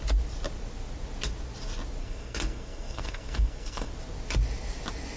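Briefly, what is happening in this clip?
2016 Panini Phoenix football cards being flipped through by hand, one card after another: irregular light clicks and snaps of card edges, with a few louder taps scattered through.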